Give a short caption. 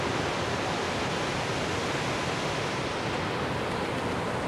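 Vettisfossen waterfall: a steady rush of falling water, even and unbroken.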